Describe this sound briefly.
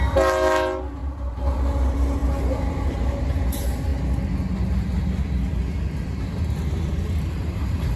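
Union Pacific diesel locomotive hauling a freight train past.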